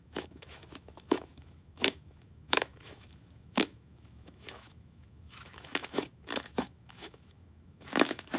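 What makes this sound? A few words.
slime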